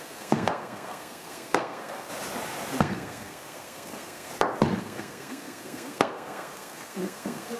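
Fireworks battery firing: about seven sharp bangs, roughly one every second or so, with two in quick succession near the middle. Faint voices of onlookers come between the bangs.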